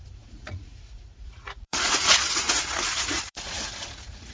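Soft handling clicks, then loud crackling of a thin plastic food pack that starts abruptly about two seconds in and lasts about a second and a half, followed by softer rustling.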